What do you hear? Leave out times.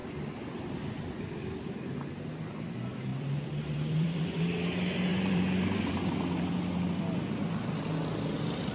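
Street traffic.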